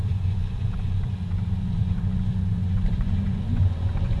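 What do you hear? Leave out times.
Car engine and road noise heard inside the cabin, a steady low drone.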